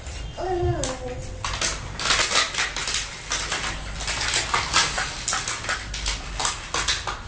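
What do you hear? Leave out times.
Clear plastic packaging crinkling and rustling in quick crackles as toy cars are unpacked from their box, with light clatter of small plastic toy cars.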